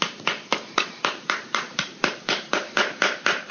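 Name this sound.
spoon tapping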